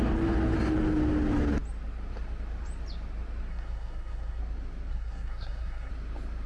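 Street traffic noise with a vehicle's steady engine hum, cutting off suddenly about two seconds in to a quieter outdoor background with a few faint bird chirps.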